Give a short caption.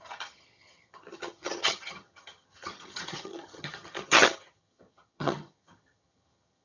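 Hands working at a diecast toy car's cardboard-and-plastic packaging to free it from its hard wire ties: irregular crinkling and clattering.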